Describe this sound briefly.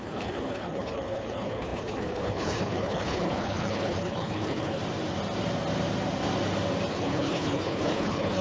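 Mercedes-Benz O345 city bus's diesel engine running under way, its note rising and falling several times as the bus speeds up and slows down.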